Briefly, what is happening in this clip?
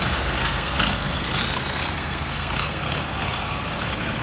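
Longtail boat engines running.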